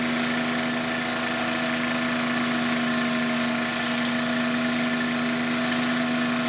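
Troy-Bilt 2700 PSI pressure washer's engine running steadily under load, with a high hiss of water spraying from a rotating surface cleaner onto concrete.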